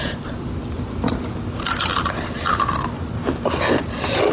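Crunching and chewing of Takis rolled tortilla chips, with a few sharp crunches about two seconds in and again near the end.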